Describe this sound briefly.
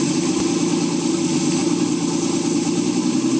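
Nissan RB25DET Series 2 turbocharged 2.5-litre straight-six on its stock turbo, started for the first time after the swap.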